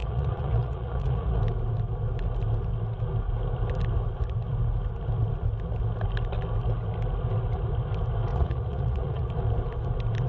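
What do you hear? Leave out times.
Steady low rumble of a moving road vehicle.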